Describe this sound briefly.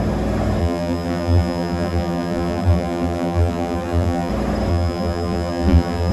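Front-loading washing machines on a fast spin: a steady motor hum and whine over the drum's low pulsing rumble.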